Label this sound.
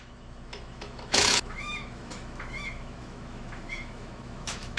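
power tool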